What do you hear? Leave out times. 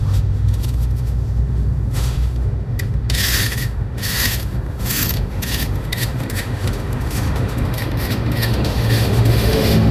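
Long metal litter tongs scraping and clicking against the concrete sides and floor of a drainage ditch as leaves and litter are picked out, with many irregular sharp clinks.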